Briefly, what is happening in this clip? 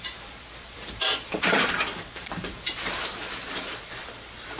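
Kitchen clatter of dishes and utensils.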